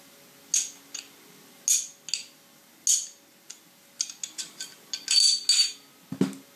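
Barrel of a SIG Sauer 1911 RCS pistol clicking into lockup in its slide: about four sharp metallic clicks roughly a second apart. This is the click of a tight, hand-fitted barrel. A run of lighter metal clinks follows as the barrel is worked out of the slide, and near the end comes a single duller knock.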